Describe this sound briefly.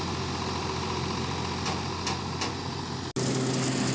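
Rice thresher running steadily, with the drone of the engine that drives it and the rush of straw and grain passing through.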